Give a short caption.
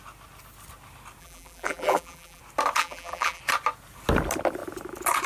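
Toy house pieces being handled and packed back in.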